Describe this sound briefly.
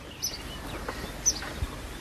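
A bird chirping faintly.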